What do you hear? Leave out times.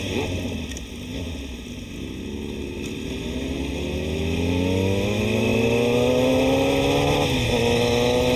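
Suzuki GSX-R1000 inline-four engine heard from the rider's seat, revs climbing under acceleration, falling away slowly as the throttle closes.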